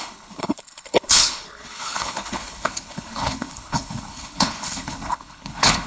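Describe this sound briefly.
Hard plastic panels of a stackable storage bin being handled and snapped together.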